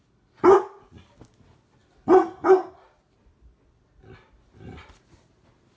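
Mastiff barking: one loud bark about half a second in, two quick barks close together a couple of seconds later, then two fainter barks.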